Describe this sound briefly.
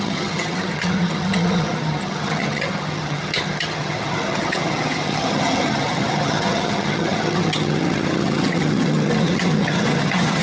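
Thin clear plastic bottle being cut by hand with a small blade.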